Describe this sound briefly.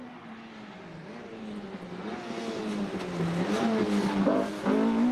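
Rally car engines revving hard, the pitch climbing and dropping back again and again through gear changes, as several cars pass one after another with abrupt cuts between them.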